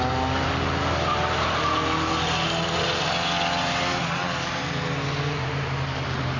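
An old saloon car's engine revving hard, its pitch climbing and dropping again and again, as the car slides sideways around a wet track.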